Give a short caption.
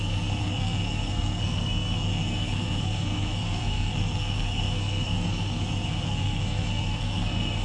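Milling machine spindle running steadily with a high-pitched whine and a low hum while drilling a tapping hole in an aluminium piston.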